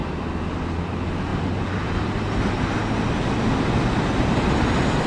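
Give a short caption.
Suzuki GSF1250 Bandit's inline-four engine running under way, with wind and road noise.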